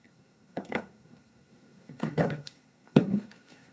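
Plastic clicks and knocks of batteries being pressed into a weather station display's battery compartment and the unit being handled on a wooden table. There are a few short clatters about a second in and around two and a half seconds, and a sharp knock near the end.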